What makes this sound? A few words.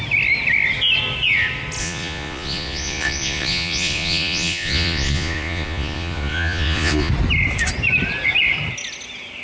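bird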